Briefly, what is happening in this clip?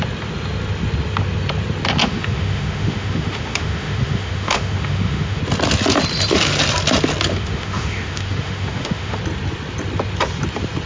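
Small parts being handled in a clear plastic bag.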